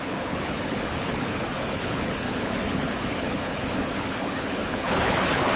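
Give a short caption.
Water rushing and churning through the gates of a river dam, a steady noise.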